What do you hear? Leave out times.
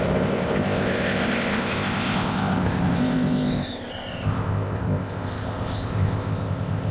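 Fire truck engine running loud and steady, with a heavy rush of road and wind noise.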